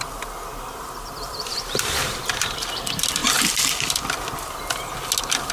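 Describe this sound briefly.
Wild boar rooting through dry brush.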